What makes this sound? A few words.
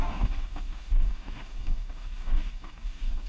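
footsteps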